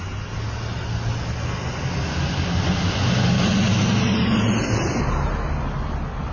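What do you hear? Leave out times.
Road traffic passing on a multi-lane street: a pickup truck towing a small trailer drives by.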